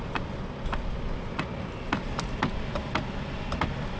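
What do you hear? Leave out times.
Bobcat tracked skid steer running steadily, with a string of sharp metallic clanks and knocks as its thrown rubber track and undercarriage are worked back into place.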